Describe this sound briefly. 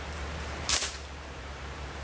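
Evanix Giant PCP air rifle firing in semi-automatic.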